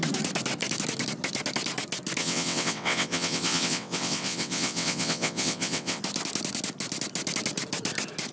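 Gravity-feed air spray gun spraying paint: a hiss broken by a fast, even rattle of sharp clicks, several a second.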